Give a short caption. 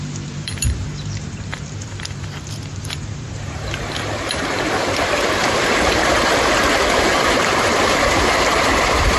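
A brass pestle clinking and grinding in a small brass mortar as saffron threads are ground.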